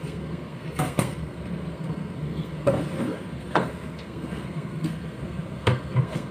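Kitchen prep clatter: scattered sharp knocks of a knife and cutting board, and the cut cabbage being scraped and tipped into a stainless steel pot, over a steady low hum.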